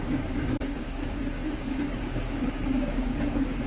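A steady low rumble of background noise with a faint low hum under it; it cuts out for an instant just under a second in.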